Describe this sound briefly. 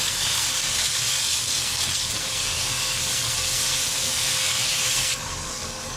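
Cabbage leaves being torn by hand, a run of crisp snaps and crunches over a steady low hum.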